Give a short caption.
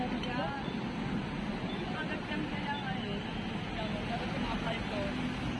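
Steady road traffic noise from passing vehicles, with people talking over it.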